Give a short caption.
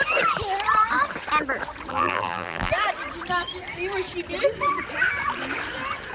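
Pool water splashing and sloshing around a phone held at the surface, with several voices talking at once, all muffled by a waterproof phone case.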